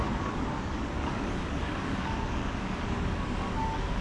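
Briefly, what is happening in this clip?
Street traffic.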